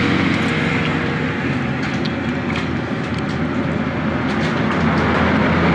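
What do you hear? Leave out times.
Road traffic passing close by: vehicle engines swell and fade one after another, several times over, against a steady background rumble.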